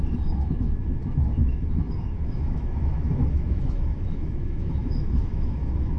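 Ride noise heard on board a Southern Class 377 Electrostar electric multiple unit running at speed: a steady low rumble of wheels on rail, with a few faint clicks.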